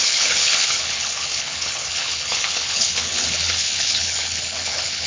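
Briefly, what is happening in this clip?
Small tangra fish sizzling steadily as they fry in hot oil in a metal wok on high heat. There are scattered scrapes and clicks from a metal spatula turning them in the pan.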